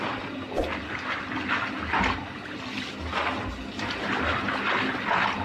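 Plastic scoop scraping and digging into a basin of soaked soybeans, again and again, with water trickling off each scoopful of wet beans. A sharp click about half a second in.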